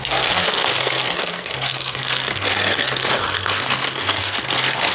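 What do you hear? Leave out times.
Duct-taped cardboard box and paper lining being pulled and peeled away by hand: continuous crinkling and rustling of paper and cardboard.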